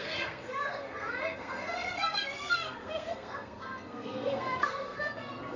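Young children's high-pitched voices calling out and chattering excitedly over a steady background hubbub, with no clear words.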